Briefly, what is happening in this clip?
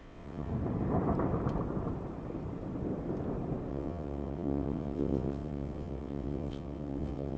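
Thunder and rain.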